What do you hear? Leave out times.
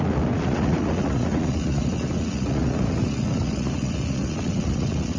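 Motorcycle engine of a tricycle running steadily while on the move, heard loud from inside the open sidecar together with a constant rushing noise.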